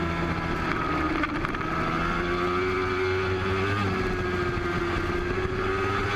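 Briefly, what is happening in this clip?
Honda race motorcycle engine at racing speed, its note climbing hard, dropping suddenly and sweeping down again and again as the rider accelerates, shifts and brakes for corners, with wind rushing over the microphone.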